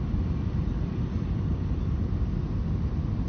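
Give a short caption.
Steady low rumble of an airliner's jet engines and rushing air, heard from inside the passenger cabin in flight.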